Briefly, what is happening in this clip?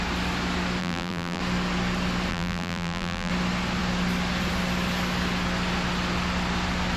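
Grow-room fans running: a steady airy rush with a constant low hum underneath.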